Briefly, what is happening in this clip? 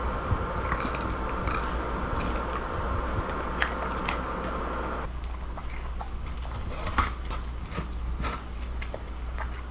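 A corgi crunching and chewing raw carrot and apple: a run of short, crisp bites.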